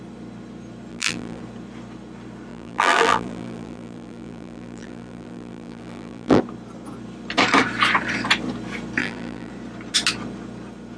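Hand tools handled on a workbench: a click, a short hiss, then a sharp knock of a tool set down on the bench, followed by a quick rattle of metal pliers being picked up and worked.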